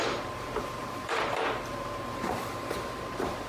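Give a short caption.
Metal tools and transmission parts being handled on a workbench: a series of separate sharp clicks and knocks.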